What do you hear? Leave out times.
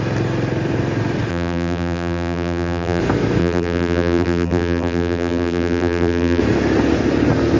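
Motorcycle engine running steadily under way, heard from the rider's seat with road noise around it.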